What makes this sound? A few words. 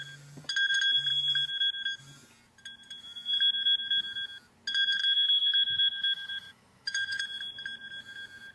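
phone alert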